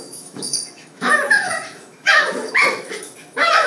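Puppies barking and yipping: about five short, high barks spaced roughly a second apart.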